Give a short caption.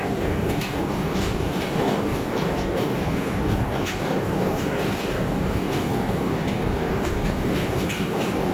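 Seawater gushing and churning down a fish chute into a ship's hold, with tuna splashing and knocking as they drop in. Over it runs a steady rumble of machinery.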